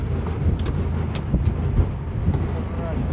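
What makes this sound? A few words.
boat engine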